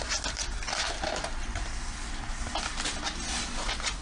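A small paperboard box and its paper wrapping being handled: light rustling and a few soft taps and knocks, most of them in the first second and a half and a few more later on.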